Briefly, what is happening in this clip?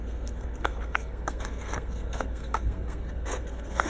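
Metal spatula cutting through lasagna and scraping and tapping against a disposable aluminium foil pan.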